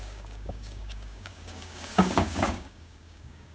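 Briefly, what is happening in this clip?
A stack of A4 paper photo prints being handled and leafed through: soft paper rustles and small taps.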